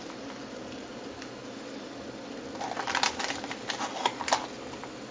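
Asparagus sautéing in butter and oil in a frying pan, a steady low sizzle, with a short cluster of clicks and taps about two and a half to four and a half seconds in.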